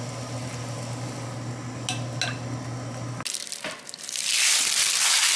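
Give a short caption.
Food sizzling in hot oil in a pan, a steady sizzle over a low hum with scattered small pops.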